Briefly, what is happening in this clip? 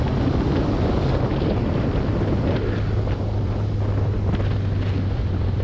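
Motorcycle engine running under way.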